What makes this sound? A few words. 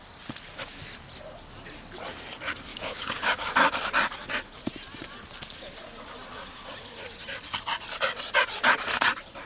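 dog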